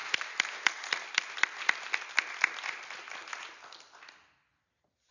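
Congregation applauding, with one close pair of hands clapping sharply about four times a second over the general clapping; the applause dies away about four seconds in.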